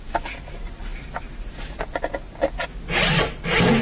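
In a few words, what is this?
cordless drill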